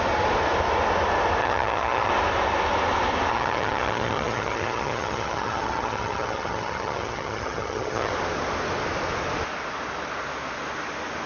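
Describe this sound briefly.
Boeing 767 jet engines running as the airliner taxis onto the runway.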